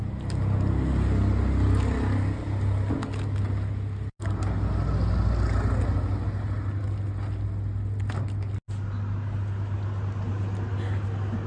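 A steady low machine hum under background noise, cutting out abruptly twice for an instant.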